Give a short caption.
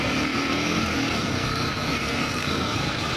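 Quad (ATV) engine running under way along a rough dirt trail, its pitch rising and falling with the throttle.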